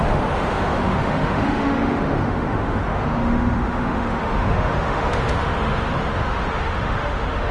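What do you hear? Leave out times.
Steady traffic noise of cars on a busy multi-lane road, heard from a moving bicycle, with a constant low rumble under it.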